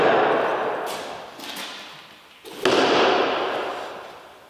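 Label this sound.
throwing needle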